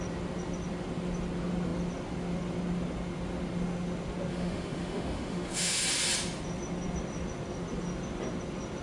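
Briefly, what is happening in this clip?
Taiwan Railway EMU900 electric commuter train standing with its onboard equipment humming steadily, a few faint steady whines above the hum.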